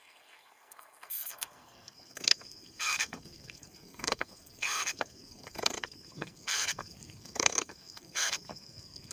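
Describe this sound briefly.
Cordless drill run in many short, irregular bursts as it drills into bamboo.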